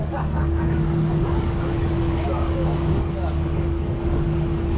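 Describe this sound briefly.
Boat engine running steadily with a constant hum, under wind and water noise.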